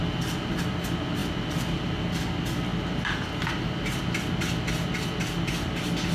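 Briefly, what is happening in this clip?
Scattered small clicks and rubbing of small parts and tools being handled by hand, a few of the clicks a little louder, over a steady background hum.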